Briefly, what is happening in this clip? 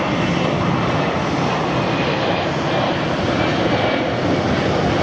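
Airbus A350-900's Rolls-Royce Trent XWB jet engines running as the airliner rolls out along the runway after landing.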